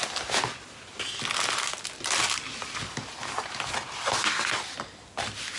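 Crinkling and rustling of a clear plastic sheet and the paper-covered canvas of a diamond-painting kit being handled and smoothed flat, in irregular bursts with two sharper, louder crackles, a little over two seconds in and again about four and a half seconds in.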